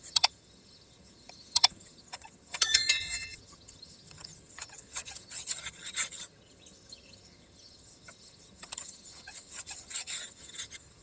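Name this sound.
insects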